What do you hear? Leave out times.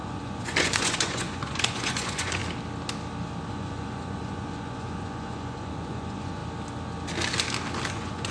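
Plastic bag of shredded cheese crinkling in about five short bursts as it is handled and shaken out, over a steady background hum.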